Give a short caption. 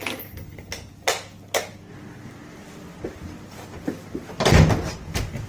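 Wooden interior door with a metal lever handle being worked.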